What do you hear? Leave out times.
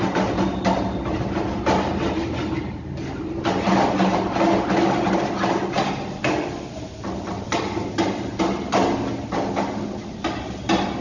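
Steel spatula scraping and knocking against a frying pan while egg scrambled with tomato masala is stirred and broken up, in quick irregular strokes.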